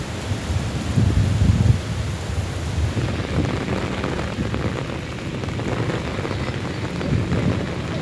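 Heavy rain pouring steadily, with a low rumble about one and a half seconds in.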